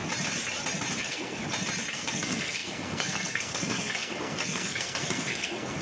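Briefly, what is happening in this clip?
A Rajdhani Express passenger train passing close at speed: a loud, steady rush of wheels on rail with a regular clickety-clack as the coaches' wheels cross the rail joints.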